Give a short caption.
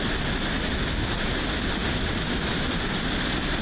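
Heavy ocean surf breaking, a steady rush of noise with no letup.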